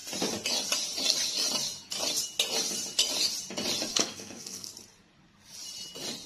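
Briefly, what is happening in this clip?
Slotted metal spatula scraping and clinking against a metal wok while stirring small dry seeds as they dry-roast, the seeds rattling over the bare metal. The strokes come in quick, irregular succession.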